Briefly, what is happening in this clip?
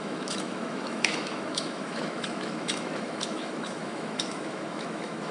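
A person eating instant noodles: chewing and mouth noises with many small clicks of a metal spoon and fork against a plastic bowl, over a steady background hiss.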